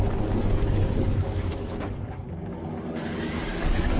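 Documentary soundtrack: a heavy low rumble with sustained droning tones. It dips in level through the middle and swells back sharply near the end with a rising sweep.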